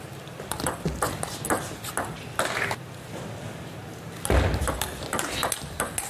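Table tennis ball in play, sharp pocks of the celluloid ball off bats and table about two a second. After a short pause comes a louder knock about four and a half seconds in, then a quicker run of clicks.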